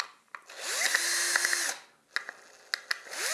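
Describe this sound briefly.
Bosch cordless drill-driver backing out the screws of a sewing-machine foot-pedal controller.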